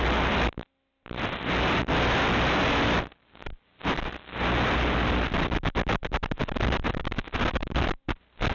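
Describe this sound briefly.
Loud, harsh static-like noise on the audio channel of a 5.8 GHz analog FPV video link, under a steady low hum. It cuts out for an instant many times.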